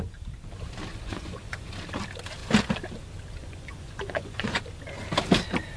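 Rummaging through a boat's storage compartment: a few scattered knocks and clatters as items are moved about, over a steady low rumble.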